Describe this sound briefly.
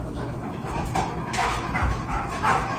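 A dog panting faintly in quick, even breaths.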